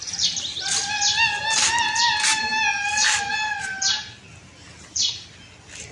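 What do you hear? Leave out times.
Dog whining: about four long, high-pitched wavering whines.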